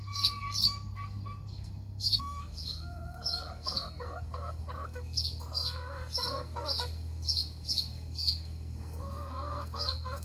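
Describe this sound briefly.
Domestic hens clucking in short repeated calls while pecking at scattered wet grain on bark mulch, with sharp pecking taps.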